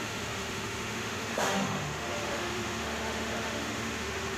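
Steady hum of a running engine, with one sharp knock about one and a half seconds in.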